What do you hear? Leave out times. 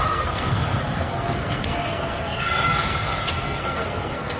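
Court shoes squeaking on a sports-hall floor during a badminton rally, short high squeaks at changing pitches.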